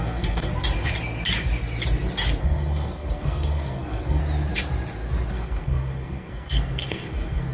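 Cutlery clinking and scraping against plates while eating: a few sharp, scattered clinks, the loudest about a second in.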